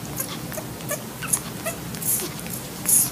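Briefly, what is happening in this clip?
African grey parrot making soft scattered clicks and short chirps.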